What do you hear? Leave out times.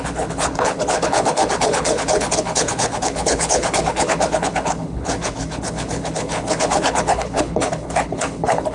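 Suede eraser block rubbed quickly back and forth over the suede upper of an Adidas Gazelle sneaker to scrub dirt out of the nap: a continuous fast, scratchy rubbing.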